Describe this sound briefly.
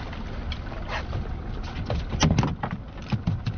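Steady low rumble of wind and sea around a small fishing boat, with irregular knocks and clatters on deck as a fish is netted.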